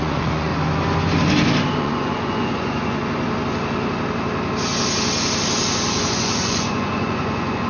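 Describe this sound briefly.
Class 68 diesel-electric locomotive's Caterpillar V16 engine idling steadily in the station.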